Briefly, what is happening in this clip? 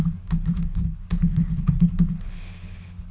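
Computer keyboard typing.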